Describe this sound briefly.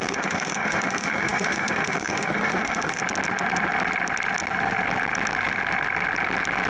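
Racing kart engines running hard at speed, heard from an onboard camera on a kart in the pack.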